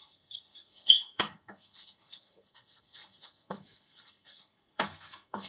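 Chalk writing on a blackboard: a faint, continuous high scratching, with short sharp taps as the chalk strikes the board, the loudest about a second in and a few more near the end.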